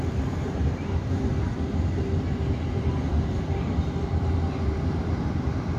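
Steady low rumble of airport terminal ambience, with a faint steady hum above it, heard from inside the terminal while jet airliners taxi outside.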